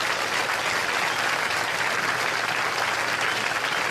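Theatre audience applauding steadily.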